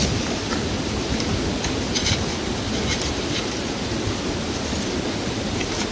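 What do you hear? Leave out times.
Split wooden kindling sticks being laid by hand into a small crisscross stack, giving a few light wooden clicks and soft scraping over a steady hiss.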